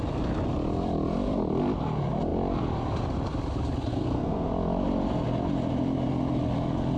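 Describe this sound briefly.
Dirt bike engine running under throttle, its pitch rising and falling as it revs up and back off.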